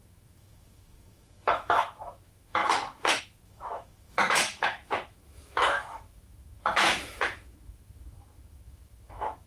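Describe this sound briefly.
Small wooden number tiles being picked up and set down one by one into a wooden insert frame: an irregular series of short wooden clacks and knocks.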